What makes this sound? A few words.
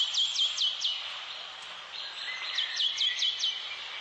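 animal call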